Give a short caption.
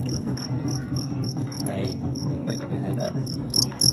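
Fighting crickets chirping.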